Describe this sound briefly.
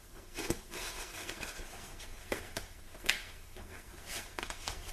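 Hands pressing a foam-and-fabric cheek pad into a motorcycle helmet: soft rubbing and rustling with scattered light clicks and knocks against the helmet.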